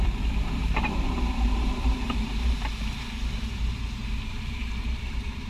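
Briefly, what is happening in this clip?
Side-by-side UTV engine under load as it drives through mud, its pitch rising and falling with the throttle.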